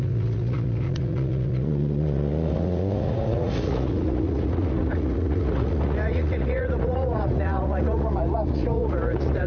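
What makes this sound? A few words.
buggy engine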